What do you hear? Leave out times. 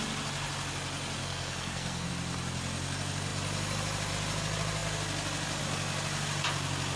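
Toyota Hilux pickup's engine running steadily at low revs as the truck crawls over rough ground.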